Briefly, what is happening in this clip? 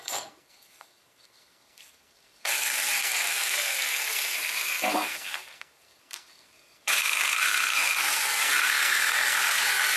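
Skil electric jigsaw cutting a wooden blank held in a bench vise, its motor pitch wavering as the blade works through the wood. After a few handling clicks it runs briefly, stops.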